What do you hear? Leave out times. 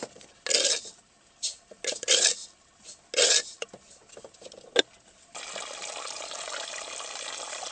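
Several sounds in turn.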